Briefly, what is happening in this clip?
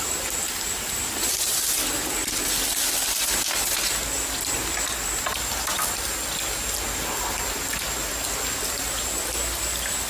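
Scattered small clicks and crackles.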